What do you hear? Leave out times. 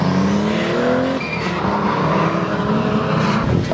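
Drift car engines revving up and falling back again and again, with tyre squeal.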